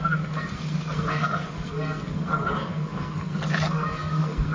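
Birds honking in short repeated calls over a steady low hum.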